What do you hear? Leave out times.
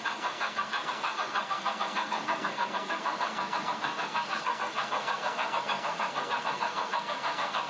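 Märklin H0 model trains running on the layout's metal track.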